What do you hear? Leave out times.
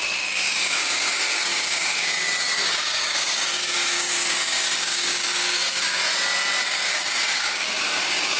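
Portable table saw running and cutting through a wooden lid panel, a loud steady whine whose pitch sags slightly under load.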